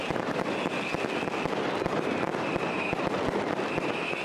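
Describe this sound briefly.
Ground fireworks going off: a fountain sprays sparks with a steady rushing hiss.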